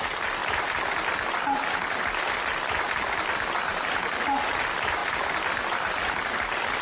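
A steady, dense hiss with a fine crackling texture, and a short chirp repeating about every three seconds.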